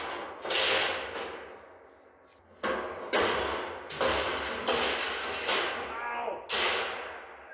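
Steel pallet rack parts being struck together: about eight loud metal clangs at uneven intervals, each ringing on for a moment.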